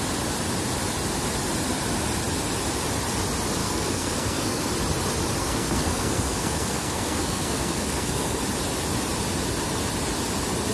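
Floodwater pouring over a lake's overflow weir and churning white over the rocks below: a steady, loud rush of falling water.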